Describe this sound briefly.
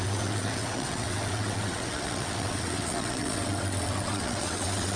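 Wright Eclipse SchoolRun bus heard from inside near the back while driving.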